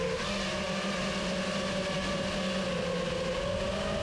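FPV drone's electric motors and propellers whining steadily in flight, the pitch drifting a little with throttle.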